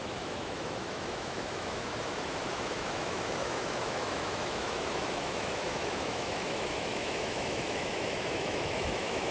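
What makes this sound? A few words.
weir water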